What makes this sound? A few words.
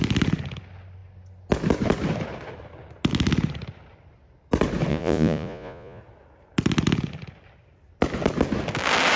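fireworks cake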